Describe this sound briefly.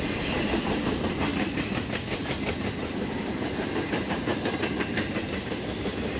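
CSX intermodal train's double-stack container well cars rolling past close by: a steady loud rumble of steel wheels on rail, with clicking as the wheels cross rail joints.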